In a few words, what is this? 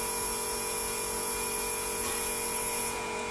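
packaging machine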